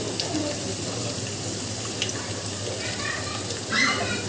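Batter-coated chicken pieces deep-frying in hot oil in a kadhai: a steady sizzle with a few scattered small pops.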